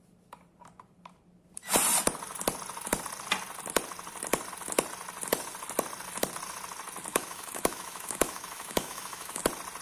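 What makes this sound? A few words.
model engine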